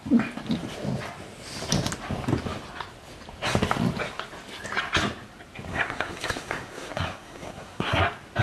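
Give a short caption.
Two small dogs play-fighting: irregular short growls and grumbles mixed with scuffling as they wrestle.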